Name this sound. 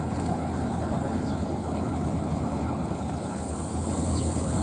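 ambient noise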